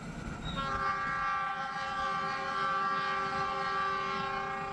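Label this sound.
train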